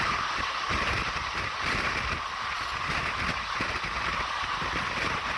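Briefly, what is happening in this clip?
Steady vehicle rumble with irregular clattering.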